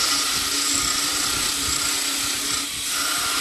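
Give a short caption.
Belt grinder running with a stainless san mai steel billet pressed against the moving belt, a steady grinding hiss with a few short dips in the sound.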